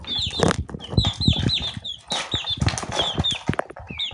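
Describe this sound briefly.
Young chicks peeping over and over, short high calls that drop in pitch.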